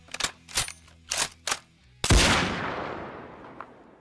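A few sharp separate clicks, then one loud bang like a gunshot a little past halfway, its echo dying away slowly over the following seconds.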